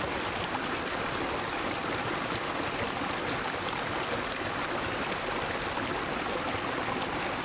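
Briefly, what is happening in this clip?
Small rocky stream babbling and splashing as water spills over stones in a little cascade, a steady sound with no breaks.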